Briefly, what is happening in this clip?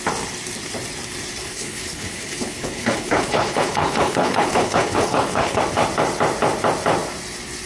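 Apple slices sizzling in a frying pan over a gas burner.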